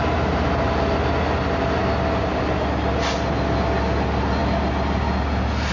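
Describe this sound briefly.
Canadian Pacific SD30C-ECO diesel locomotive, a 12-cylinder EMD 710, running hard close by as it pushes a Jordan spreader along the track, a steady low drone with a few sharp hisses or knocks.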